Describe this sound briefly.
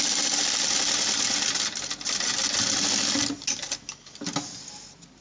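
Sewing machine stitching a welt-pocket strip onto jacket fabric.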